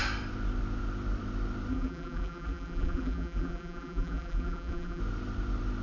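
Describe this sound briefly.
Steady low hum of room tone.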